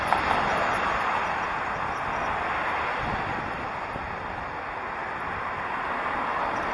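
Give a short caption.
Wind rushing over a helmet-mounted camera's microphone while riding along a street, with passing traffic.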